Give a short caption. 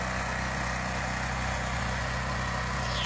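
A Gentron 10,000-watt dual-fuel portable generator's 420 cc single-cylinder engine running steadily on gasoline. Its carburetor's fuel-cutoff solenoid is unplugged, which the owner thinks leaves the solenoid open so fuel can flow.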